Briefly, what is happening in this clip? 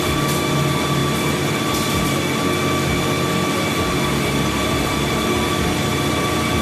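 Concrete plant's tilting drum mixer and plant machinery running with a steady hum and several constant whining tones.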